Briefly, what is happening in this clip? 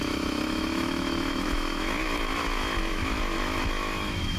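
Motorcycle engine running throughout, its pitch rising and falling as it is revved.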